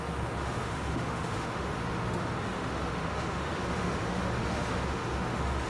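Tomato sauce simmering in a steel pan on an induction hob, a steady sizzle over a low hum, while cooked white beans are tipped in from a ladle, with one soft knock about a second in.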